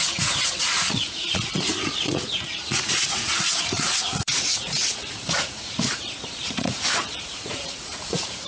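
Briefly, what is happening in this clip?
Hands patting and rolling soft dough into balls on a floured wooden board: a run of short, irregular soft taps. Chickens cluck in the background.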